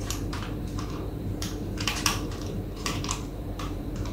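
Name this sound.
Rubik's cube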